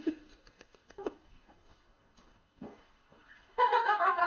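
A man and a woman laughing: quiet, breathy snickers at first, then a louder burst of laughter near the end.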